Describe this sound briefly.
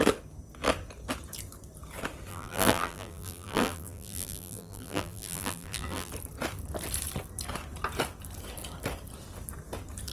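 Close-miked eating sounds: chewing and biting mouthfuls of rice and chicken curry eaten by hand, broken by sharp crunches of papad.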